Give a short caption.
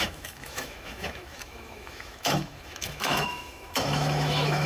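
Sharp knocks and clanks from handling the log rigging on the truck bed.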